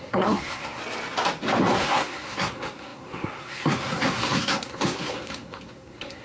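Rustling and handling noises in a few short bursts: a pair of shorts being folded, then a plastic-packaged mattress protector rummaged out of a plastic storage tote.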